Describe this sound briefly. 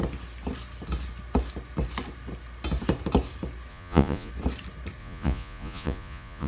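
Hands rubbing salt into slippery konnyaku strips in a stainless steel bowl: irregular squelching, knocks and scrapes of the strips and fingers against the metal bowl. The salt rub draws the lye out of the konnyaku.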